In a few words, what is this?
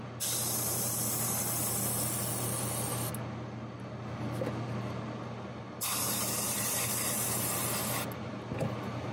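airbrush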